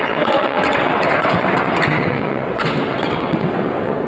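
Badminton rackets striking a shuttlecock in a doubles rally: sharp cracks about once a second, the loudest about half a second in, over steady background hall noise.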